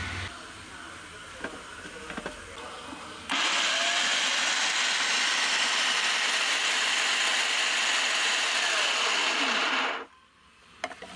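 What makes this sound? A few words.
food processor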